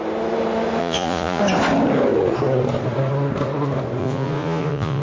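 Rally car at full speed on a snow stage passing close by: its engine note builds to the loudest point about one and a half seconds in as it goes past with a rush of tyre and snow noise, then settles to a steadier, lower note as it drives away. A few sharp cracks are heard along the way.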